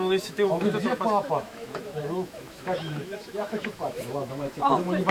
Rubikiai, Lithuania, russian tourists
drunken roussian tourists at the lake